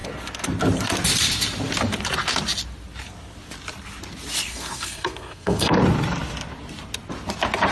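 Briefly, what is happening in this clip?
Irregular knocks, clunks and rustling of hands-on work at a vacuum membrane press: plastic film being cut and peeled off the press table, and film-wrapped MDF door panels being lifted out.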